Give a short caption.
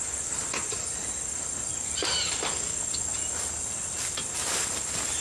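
A steady, high, shrill chorus of insects, with a few sharp clicks of hoof trimmers cutting a sheep's hooves.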